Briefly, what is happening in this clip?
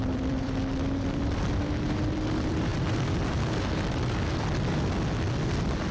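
2007 Yamaha R1's inline-four engine accelerating hard from a standstill.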